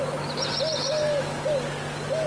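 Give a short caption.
Birds calling at dawn.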